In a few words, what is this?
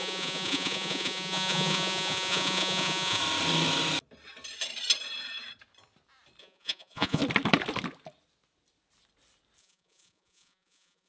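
belt grinder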